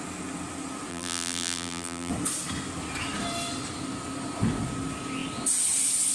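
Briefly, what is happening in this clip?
Hot forging at an electric screw forging press.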